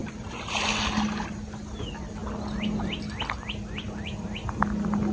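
A bird calling, with a quick run of short rising whistled notes in the middle, faint over a low steady hum. There is a brief rush of noise about half a second in.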